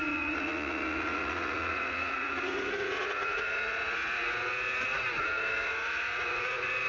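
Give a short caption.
Race superbike's engine heard from its own onboard camera at speed. The pitch sinks and climbs as the rider works the throttle through the corners.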